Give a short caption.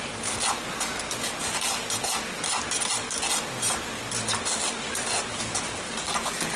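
Metal spatula stirring thick precast concrete slurry in a small cup: a continuous run of rubbing scrapes with small clicks as the blade works against the cup.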